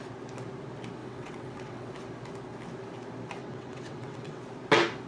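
Tarot cards being handled and shuffled: scattered soft card clicks, with one sharp, louder snap about five seconds in, over a faint steady hum.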